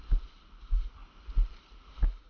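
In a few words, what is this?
footsteps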